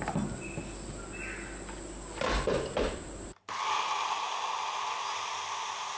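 A few plastic knocks as the filled cup is fitted onto a personal bullet-style blender's motor base. About three and a half seconds in, the blender's motor starts and runs steadily, blending soaked almonds, dates and water into almond milk.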